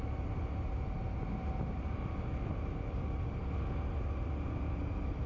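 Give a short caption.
Suzuki Boulevard M50's 805 cc V-twin running steadily at cruising speed under a continuous rush of road and wind noise, with no change in pace.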